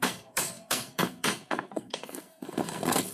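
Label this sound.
hammer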